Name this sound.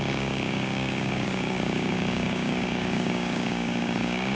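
model airplane engine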